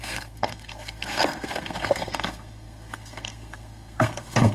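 Small kitchen items clicking, clattering and rustling as someone rummages through them, with a busy run of handling noises about one and a half seconds in and two heavier thumps near the end.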